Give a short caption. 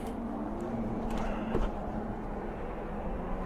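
Riding noise from a Lectric e-bike on the road: wind rumble and road noise.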